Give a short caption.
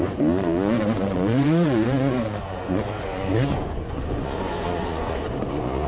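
Dirt bike engine heard from the rider's own bike, revving up and dropping back repeatedly as the rider accelerates out of turns and backs off into them.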